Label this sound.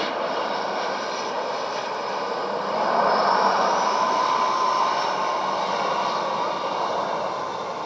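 jet engine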